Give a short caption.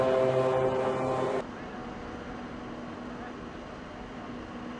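A ship's horn sounds a deep, steady note as the aircraft carrier is launched into the water.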